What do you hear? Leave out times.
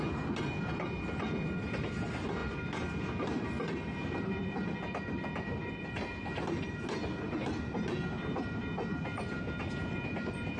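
Covered hopper freight cars rolling past close by: steel wheels clatter over the rail joints in a fast, irregular string of clicks over a low rumble. Steady high ringing tones sound above the clatter.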